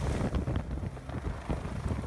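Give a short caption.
Helicopter running as it comes in low overhead and lands, a steady drone of rotor and turbine with several held tones.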